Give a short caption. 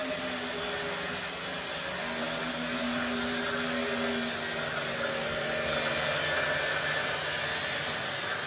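Large angle grinder grinding down tough weld on a tank's steel hull armour.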